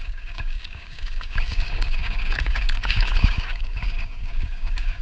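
Mountain bike rolling over loose rocks, its tyres and frame clattering with irregular knocks, over a steady low rumble of wind on the camera's microphone.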